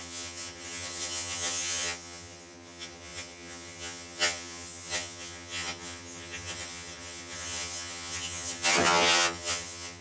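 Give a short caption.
Harvested lemongrass being pulled apart and handled: stalks and dry leaves rustling and crackling, with scattered sharp clicks.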